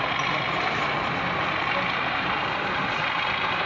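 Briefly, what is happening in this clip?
Steady crowd chatter in an exhibition hall, with the engine sound of a sound-fitted OO gauge model diesel locomotive running through it.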